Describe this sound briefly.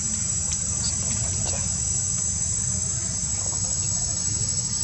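Steady, unbroken high-pitched insect chorus, with a low rumble underneath.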